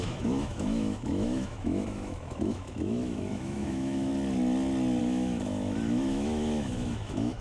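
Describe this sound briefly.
Enduro dirt bike engine under constant throttle changes on rough singletrack: the engine note rises and falls in short bursts.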